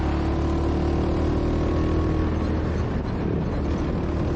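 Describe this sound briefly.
Go-kart engine running hard at speed on track.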